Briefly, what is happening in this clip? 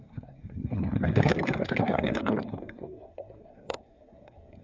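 Scuba diver breathing through a regulator underwater.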